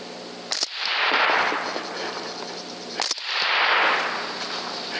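Two .308 rifle shots about two and a half seconds apart, each followed by about a second of echo rolling away.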